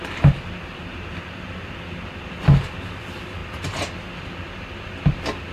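Baseball bat being handled and turned over on a table: three sharp knocks, the loudest about halfway through, with a few softer taps between.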